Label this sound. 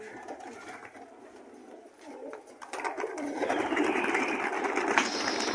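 pigeon flock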